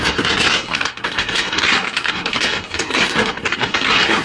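A large folded paper instruction leaflet being unfolded and opened out, rustling and crackling in quick, irregular bursts.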